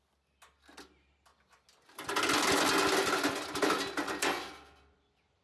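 A few light clicks, then the wood chipper's small gas engine fires and runs raggedly for about three seconds before dying away: a start attempt that does not keep running.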